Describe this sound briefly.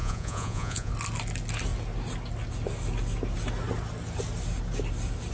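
Close-up biting and chewing of a crispy fried chicken wing.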